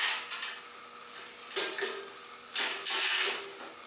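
Steel parts of a welding cart's frame and cylinder rack clanking and scraping as bolts and washers are fitted by hand. There is a sharp clank right at the start, then two shorter clatters about two and three seconds in.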